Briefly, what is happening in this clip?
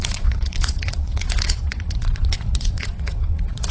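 A person biting and chewing crunchy food.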